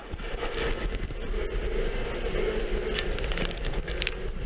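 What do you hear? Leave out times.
Banger race car's engine heard from inside the stripped-out cabin, its revs rising and falling in steps as it drives on a dirt track, with frequent knocks and rattles from the bare body shell.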